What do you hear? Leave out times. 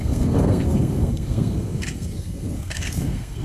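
Wind buffeting the microphone in gusts, a low rumble, with footsteps on dry tilled soil.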